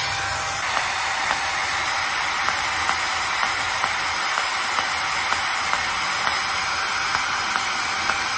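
ULIKE Air10 IPL hair-removal handset running against the skin of a leg, its cooling fan giving a steady hiss, with a soft click about twice a second as it flashes.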